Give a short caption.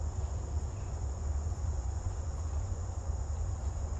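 Steady, high-pitched insect chorus trilling without a break, over a steady low rumble.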